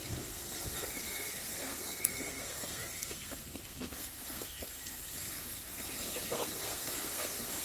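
Chickens clucking over low outdoor background noise, with one sharp click a little over two seconds in.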